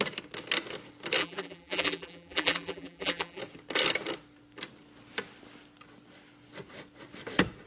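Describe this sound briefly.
Hand ratchet clicking in quick runs as the factory bolts are tightened, with pauses between runs and a few scattered single knocks.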